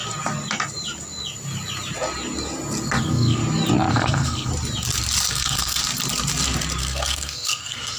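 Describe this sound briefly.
Plastic sheeting and a plastic bottle being handled and tied with a rubber strip.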